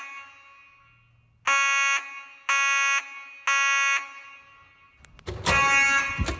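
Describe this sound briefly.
Simplex mechanical fire alarm horn sounding the temporal-three evacuation pattern.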